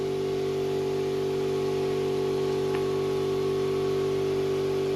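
Steady machine hum at an even pitch, constant in level throughout.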